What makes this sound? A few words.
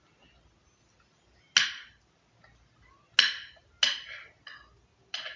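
fork on plate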